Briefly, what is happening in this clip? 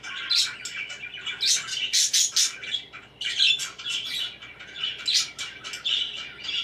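Caged budgerigars chattering and warbling continuously.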